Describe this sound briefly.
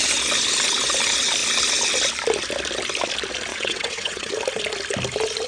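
Tap water running from a faucet into a plastic chick-waterer base, splashing steadily as it fills.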